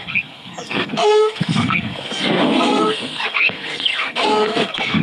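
A girl laughing breathily over short, even-pitched squeaks that come about every second and a half, with a few light clicks, as an outdoor metal exercise machine with foot pedals is worked.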